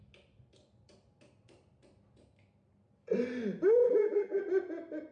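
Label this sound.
voice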